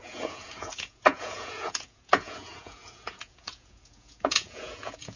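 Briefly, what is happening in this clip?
Paper sheets being handled, slid and rubbed flat on a cutting mat, with scattered short taps and clicks of hard objects on the work surface.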